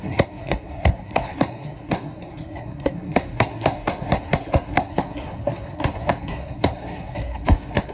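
Bottle opener popping the crown caps off glass soda bottles one after another: a quick run of sharp metallic pops, about three a second.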